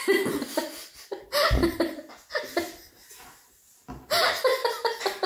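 A woman laughing heartily in several short bursts, breaking off for about a second near the middle before a longer run of laughter.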